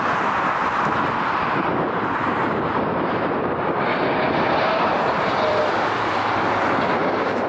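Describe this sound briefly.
Jet airliner engines running, heard as a steady rushing noise that swells and eases a little as the aircraft move.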